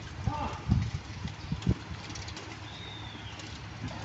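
Dairy barn ambience: a few low thumps and shuffles from Holstein cows moving about on the muddy yard, with short bird calls: a brief call about half a second in and a thin, slightly falling whistle about three seconds in.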